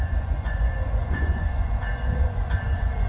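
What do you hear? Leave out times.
EMD SD70M-2 diesel locomotive sounding its multi-chime air horn.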